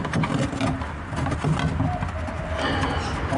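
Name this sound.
dashboard panel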